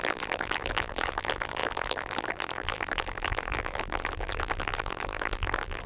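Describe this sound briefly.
A small crowd applauding: many pairs of hands clapping in a dense, steady patter.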